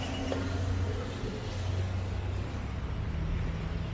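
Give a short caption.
Road traffic close by on a wet street: cars, SUVs and vans idling and rolling past, with engines and tyres making a steady low rumble.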